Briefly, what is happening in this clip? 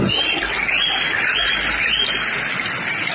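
Floodwater rushing steadily through flooded woodland.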